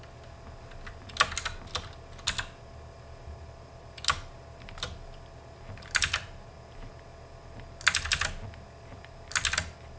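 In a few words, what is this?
computer keyboard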